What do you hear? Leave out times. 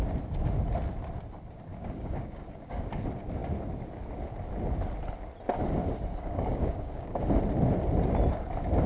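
Mountain bike rolling along a dirt forest singletrack: a low tyre rumble that rises and falls, with scattered rattles and knocks as the bike goes over bumps.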